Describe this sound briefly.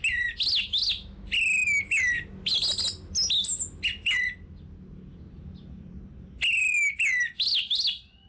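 Orange-headed thrush singing loudly in bursts: whistled notes that slide downward, mixed with rapid chattering clicks, with short pauses between phrases. A low hum runs underneath.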